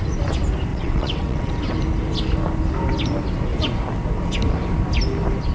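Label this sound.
footsteps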